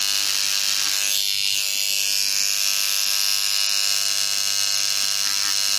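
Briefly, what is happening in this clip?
Hand-held electric engraving pen buzzing steadily as its tip cuts and scratches a portrait into polished black granite.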